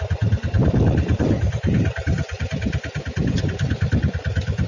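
Fishing boat's engine running steadily at low speed, with a fast even throb.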